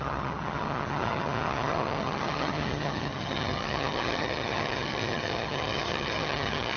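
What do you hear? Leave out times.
Amtrak AEM-7 electric locomotive and its passenger coaches passing at speed, a steady rushing rumble with rail clickety-clack.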